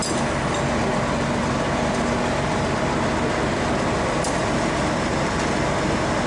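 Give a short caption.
Heavy engine of a crane running steadily under city street noise as it holds a sign panel on its cables.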